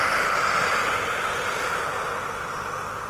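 A woman's long audible exhale, starting a moment in and fading slowly over about three and a half seconds.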